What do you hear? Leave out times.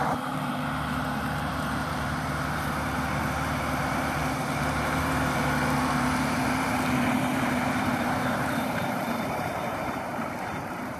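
Case IH JX95 tractor's diesel engine running steadily, driving a batwing rotary cutter (brush hog) through grass.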